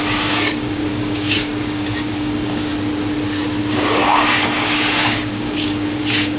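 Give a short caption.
Rider No 62 low-angle jack plane shaving a spruce board.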